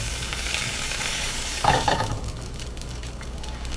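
Grilled flatbread sandwich sizzling in an oiled frying pan; the sizzle dies down about two seconds in as it is lifted out, with a couple of sharp knocks then.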